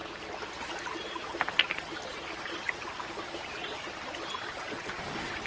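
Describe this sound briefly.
Shallow stream water trickling steadily, with hands splashing and stones knocking in the water several times.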